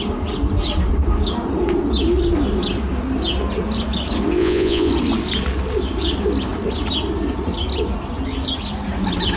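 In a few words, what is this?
pigeon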